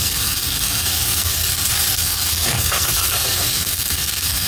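Food sizzling steadily in a frying pan, with a couple of faint short knocks about two and a half seconds in and near the end.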